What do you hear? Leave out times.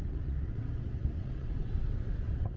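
Steady street traffic: vehicles running and passing in a continuous low rumble, with no single event standing out.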